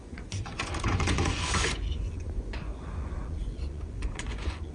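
Hands handling small metal parts in the multimeter's chassis, the screw and cable clamp at the earth point: a quick flurry of light clicks and rattles in the first two seconds, then a few scattered clicks.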